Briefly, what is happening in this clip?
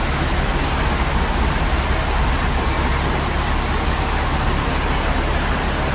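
Steady rain falling on wet pavement, with a low rumble from buses at the terminal.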